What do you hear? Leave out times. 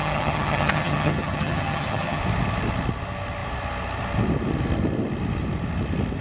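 David Brown 990 Selectamatic tractor's four-cylinder diesel engine running steadily under load while ploughing. It grows louder as the tractor comes close.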